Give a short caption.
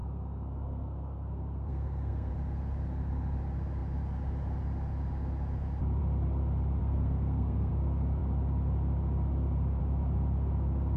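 Mercedes-AMG EQE 53 electric sedan driving at steady speed: a low road-and-tyre rumble with a steady hum.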